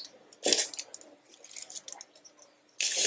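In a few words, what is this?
plastic bag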